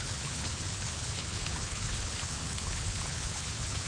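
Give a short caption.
Heavy rain falling steadily.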